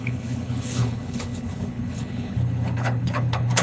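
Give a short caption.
Scattered clicks and metal taps of hands and a screwdriver working on a steel computer case.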